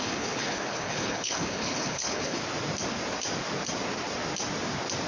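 Praying mantis chewing into a cicada's hard body: about eight crisp clicks at uneven half-second gaps, starting about a second in.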